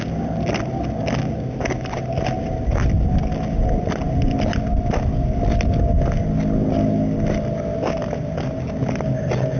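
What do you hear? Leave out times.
Footsteps crunching and scraping on loose rock and gravel, in many irregular steps.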